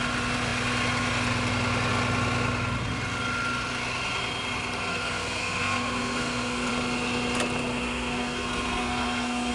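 Service truck's engine running with its PTO-driven air compressor working: a steady mechanical hum with several held tones. The low rumble drops away about three seconds in.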